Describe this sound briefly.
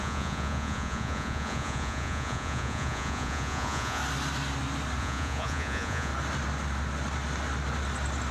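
Steady low engine drone and road noise from a vehicle travelling at speed on a highway, with a few brief wavering sounds, like voices, now and then.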